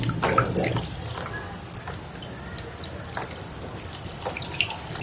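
Hands being rinsed and rubbed in a shallow plastic tub of water: faint small splashes and drips, scattered irregularly.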